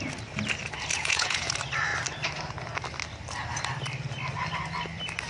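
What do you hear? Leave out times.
Indian ringneck parakeet biting and tearing at a peanut shell with its beak: a scatter of faint sharp cracks and crunches of shell.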